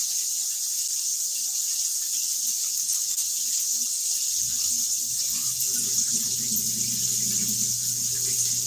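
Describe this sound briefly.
Onion, bacon and bell pepper frying in a pan, a steady sizzle throughout.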